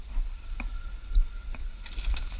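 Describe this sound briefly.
Wind rumbling on an action-camera microphone in an open boat at sea, with scattered knocks and clicks from handling a fly rod, reel and line.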